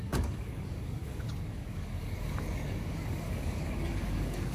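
Steady low rumble of wind buffeting the microphone, with one sharp knock about a third of a second in.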